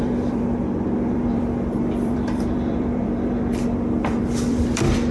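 Kitchen cabinet doors being opened and closed by hand: a few light clicks and one sharper knock about five seconds in. Under them runs a steady low hum.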